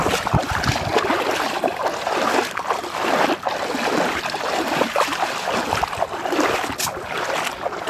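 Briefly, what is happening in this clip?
Shallow river water sloshing and splashing irregularly as bare feet wade through it and a wet cast net is dragged along the surface.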